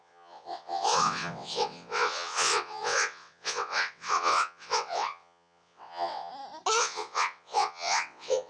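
A baby laughing and squealing in short, high-pitched bursts, with a brief pause a little past halfway.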